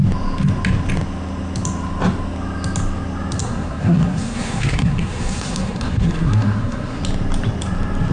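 Computer keyboard and mouse clicks, short and irregular, over a low steady hum.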